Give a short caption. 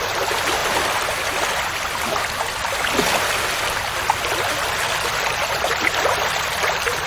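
Small waves washing onto a sandy beach.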